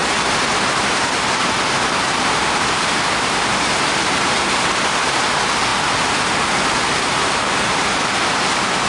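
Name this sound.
bow wave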